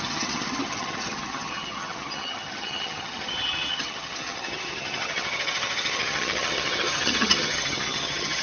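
Street traffic noise from passing vehicles, with a few short high beeps about two to four seconds in, and one sharp knock near the end.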